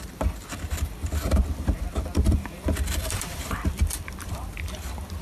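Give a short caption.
Akita dog gnawing a wooden bird perch.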